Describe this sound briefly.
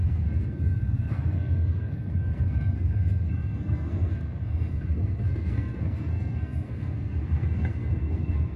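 Double-stack intermodal container train rolling past, a steady low rumble of wheels on rail.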